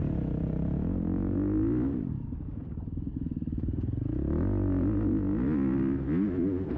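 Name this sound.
dirt bike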